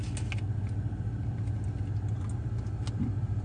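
Steady low hum of a running car heard inside the closed cabin, with a few faint small clicks from handling a candy packet.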